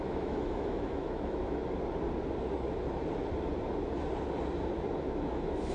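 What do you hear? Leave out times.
Inside a moving R62A subway car: a steady rumble of wheels on track and running gear.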